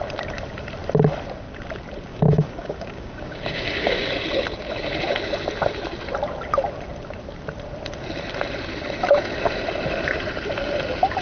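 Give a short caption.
Underwater sound picked up by a submerged camera: muffled water movement and bubbling.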